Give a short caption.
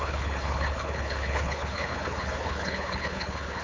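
Diesel engines of heavy earthmoving machinery, a small bulldozer and dump trucks, running steadily with a strong low rumble and only slight changes in level.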